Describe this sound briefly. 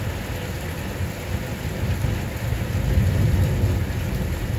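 Steady rain falling.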